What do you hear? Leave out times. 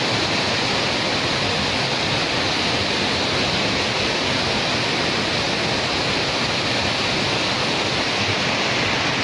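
Small waterfall pouring over rock into a pool: a steady, even rush of falling water.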